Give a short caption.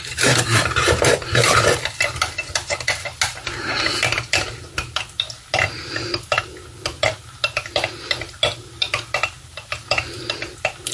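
A spoon stirring coffee in a ceramic mug, clinking and scraping irregularly against the sides.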